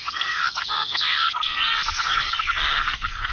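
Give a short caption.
Pond ambience: a dense chorus of frogs with birds chirping over it, many overlapping short calls and a steady underlying trill.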